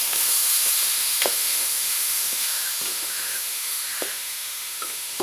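Marinated chicken pieces sizzling in hot oil and onion masala in a metal pan, stirred with a spoon that clicks against the pan a few times. The sizzle slowly fades.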